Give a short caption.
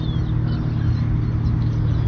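Steady low motor hum, with small birds chirping over it.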